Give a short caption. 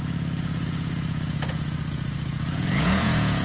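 Kawasaki Vulcan 900 Custom's fuel-injected, liquid-cooled V-twin idling just after a start.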